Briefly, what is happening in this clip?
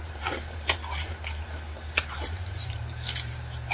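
Close-miked chewing and mouth sounds: irregular soft crunches and clicks at uneven spacing over a steady low hum.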